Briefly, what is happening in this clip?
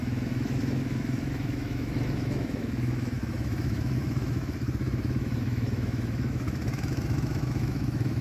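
ATV engine running while being ridden over a trail, holding a fairly steady note that rises and falls a little with the throttle. A few short knocks and clatters are heard along the way.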